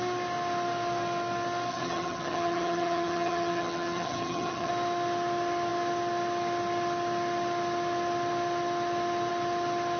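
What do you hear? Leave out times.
Shop-Vac wet/dry vacuum running steadily: an even motor whine over the rush of air, wavering slightly in pitch a few times.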